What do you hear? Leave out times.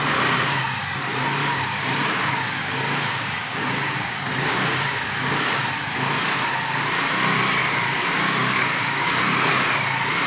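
Honda Activa scooter's single-cylinder four-stroke engine running and being revved on the twist-grip throttle.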